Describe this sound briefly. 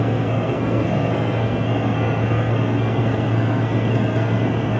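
Airliner cabin noise in the climb after takeoff: a steady drone of engines and rushing air, with a constant low hum and several faint steady whines above it.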